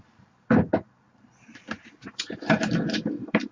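A single thump about half a second in, then a run of clicks and knocks from handling, as a metal tube vape mod is set down on a table.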